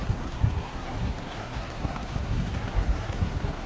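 Steady rush of floodwater from an overflowing stream, mixed with heavy rain.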